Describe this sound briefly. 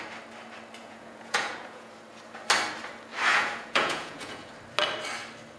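Thin steel sheet being handled by hand: about seven separate short knocks and rattles, each fading quickly.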